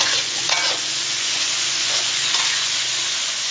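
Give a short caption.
Insect larvae sizzling in hot oil in a steel wok as they are stir-fried, with a metal spatula scraping and clinking against the wok now and then.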